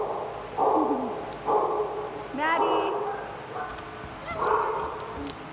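A dog barking repeatedly, about once a second, with a higher rising yelp about two and a half seconds in. Each bark trails off in echo.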